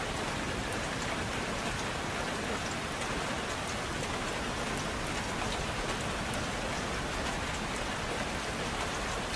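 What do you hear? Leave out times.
Steady gentle rain falling, an even patter of many drops at a constant level.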